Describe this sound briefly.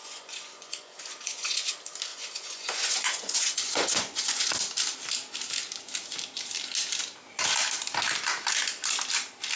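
Hands pressing and pinching puff pastry edges together in a metal baking tray lined with baking paper, sealing the pie: a run of small clicks, paper rustles and light knocks against the tray.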